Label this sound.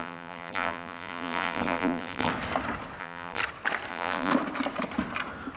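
footsteps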